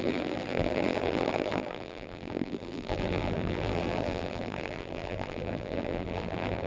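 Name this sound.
skiing wind noise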